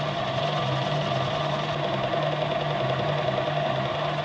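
Mini metal lathe running, its spindle turning a camera lens barrel while the cutting tool takes a light cut on the barrel's rear edge. A steady whine over a low hum that wavers in an even rhythm, about twice a second.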